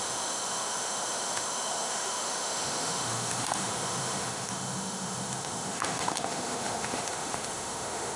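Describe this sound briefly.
Steady hiss from a camcorder's microphone, with scattered sharp clicks and snaps.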